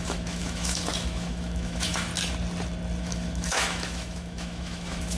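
Large-bubble plastic wrap being pulled open and crinkled by hand, with a few sharp snaps, the loudest about three and a half seconds in.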